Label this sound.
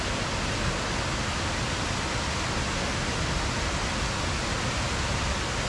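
waterfall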